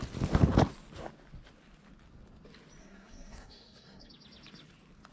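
A songbird singing: two high level notes, then a quick run of falling notes. It is preceded by a loud rustling crunch under a second long.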